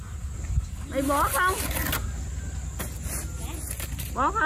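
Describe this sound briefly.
Thin sheets of dry wood veneer being picked up and stacked by hand, with scattered light clatters and knocks over a steady low rumble.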